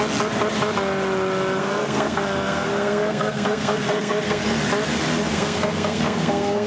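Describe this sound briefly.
Engines of several compact demolition-derby cars revving and running hard together, their pitches rising and falling as they accelerate, back up and ram each other.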